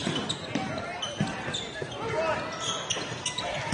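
Live basketball game sound in a gym: the ball bouncing on the hardwood floor several times and sneakers giving short squeaks, over crowd chatter.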